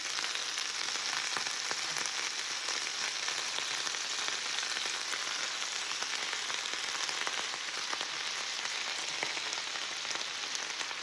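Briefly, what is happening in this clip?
Freshly washed kale flowers and white chard sizzling in a pan of hot sesame oil and garlic: a loud, dense crackling hiss that slowly dies down.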